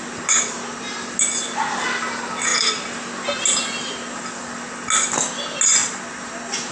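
A metal spoon clinks and scrapes against a glass mixing bowl while stirring a couscous salad. It makes about nine sharp, irregular clinks, roughly one a second.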